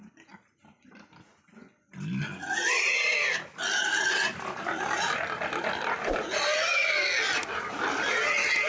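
A pig squealing loudly as it is picked up and held in a man's arms, starting about one and a half seconds in and going on in long, shrill cries with a short break.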